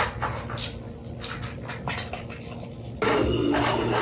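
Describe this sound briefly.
Light wooden clacks and knocks as a small dog noses and shifts the pieces of a wooden puzzle feeder to get at its food.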